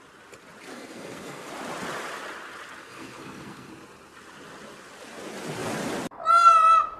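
Surf washing on a sandy beach, a steady hiss that swells and eases. Near the end a loud peacock call cuts in, two arched, nasal cries.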